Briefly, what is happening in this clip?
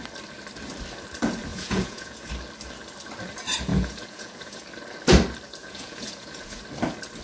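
Scattered knocks and clinks of a metal serving spoon against a ceramic baking dish as the dish is handled.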